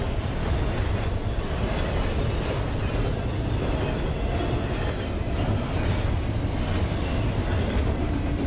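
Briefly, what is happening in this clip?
Double-stack intermodal freight train of loaded well cars rolling past: a steady, loud rumble of steel wheels on rail with repeated clicks as the wheels cross the rail joints.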